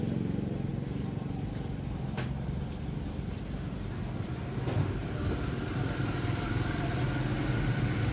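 Road traffic passing close by: low engine noise of motor vehicles that eases off after the start and swells again near the end, with two sharp clicks in between.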